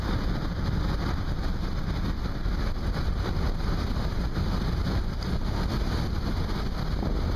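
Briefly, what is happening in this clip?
Steady road and wind noise inside a car's cabin while driving on a highway.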